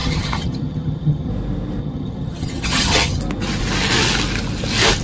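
Rustling and crinkling as folded sarees in their packing are handled, with sharper rustles about three seconds and five seconds in.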